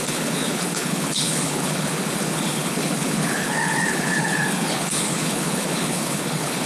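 A few sharp clicks from hands working a Fox Float Factory X2 rear shock's air can, over a steady low hiss. A faint, drawn-out high call sounds about three and a half seconds in.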